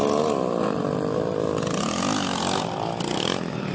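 Small motorcycle engine revving up and down while the rider holds a wheelie, its pitch rising and falling several times.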